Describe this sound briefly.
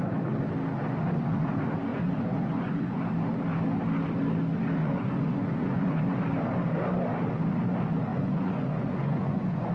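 Steady drone of a Northrop P-61 Black Widow's twin Pratt & Whitney R-2800 radial piston engines in level cruise: a constant low hum with a rushing noise above it.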